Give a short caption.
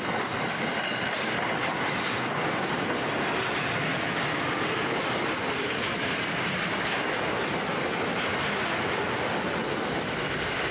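Container wagons of a long freight train rolling past at close range: a steady rumble and clatter of steel wheels on the rails, with thin steady high tones over it.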